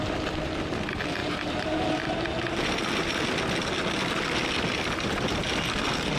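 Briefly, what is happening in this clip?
Off-road electric skateboard rolling over a dirt and gravel road while towing a loaded cart: a continuous rough rumble from the wheels with a steady motor whine.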